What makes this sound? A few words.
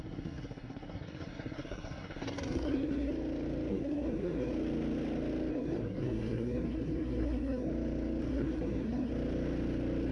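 mini bike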